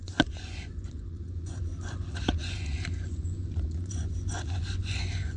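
Knife slicing through a block of pork fat on a wooden cutting board: repeated scraping cutting strokes, with two sharp clicks about half a second and two and a half seconds in. A low steady rumble runs underneath.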